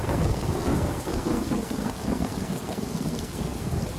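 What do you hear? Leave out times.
Thunderstorm: steady rain with rolling thunder.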